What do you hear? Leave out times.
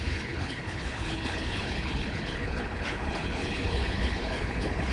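Freight train cars, covered hoppers and tank cars, rolling steadily past: a continuous low rumble with clickety-clack of wheels over the rail. The crossing's RACO mechanical bell is ringing over it.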